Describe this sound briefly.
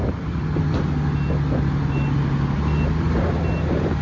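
Heavy diesel earthmoving machinery working.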